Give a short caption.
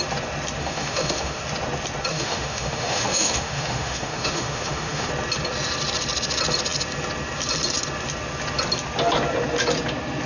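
Small metal lathe running steadily, its motor and gear train whirring with a constant high whine and fine rapid ticking, while taking a very light finishing cut on a brass flywheel.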